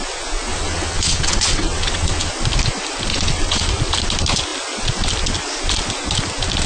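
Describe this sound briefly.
Typing on a computer keyboard: a run of irregularly spaced keystroke clicks with short pauses between them.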